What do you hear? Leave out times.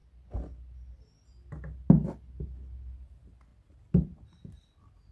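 Scattered knocks and clatters of hard plastic being handled.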